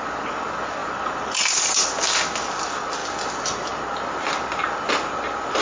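Crisp bite into a pan-fried flat dumpling (napjak mandu) about one and a half seconds in, followed by several softer crunches as it is chewed.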